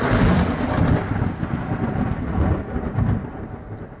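A loud crack that runs into a long, low rumble and slowly fades.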